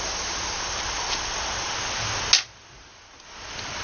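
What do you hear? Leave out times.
Steady background hiss, with faint clicks of a steel O-ring pick working at a pressure washer pump's piston housing to pry out its seals.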